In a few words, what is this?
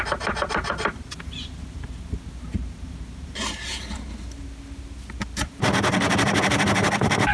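jigsaw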